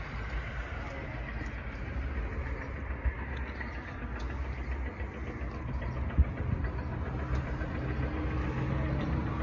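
A 1.6-litre Toyota Altis engine fitted in place of the original, idling steadily with the hood open.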